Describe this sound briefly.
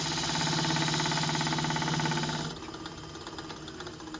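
Wood lathe spinning a cherry burl plate blank.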